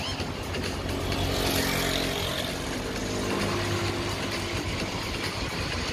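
Street traffic heard from a moving bicycle: steady wind and road rush, with a motor vehicle's engine hum swelling and fading in the middle.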